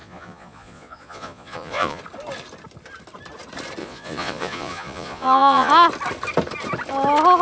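Chickens clucking around a coop, with two louder, drawn-out wavering calls about five and seven seconds in.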